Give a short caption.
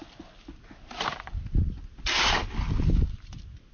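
Small shovel scraping into gravelly sand and tipping it into a bucket, over and over.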